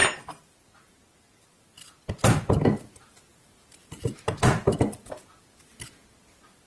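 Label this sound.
mallet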